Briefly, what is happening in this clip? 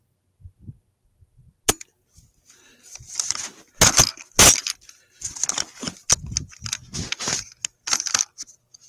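Handling noise on a thermal rifle scope's built-in microphone: irregular sharp clicks and rustling.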